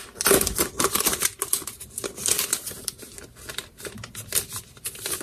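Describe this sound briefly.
Plastic sleeves and packaging crinkling and rustling as they are handled and opened by hand, in short irregular bursts.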